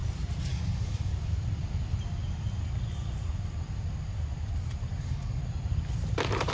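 Steady low rumble of wind buffeting the microphone, with a short cluster of crackling rustles about six seconds in.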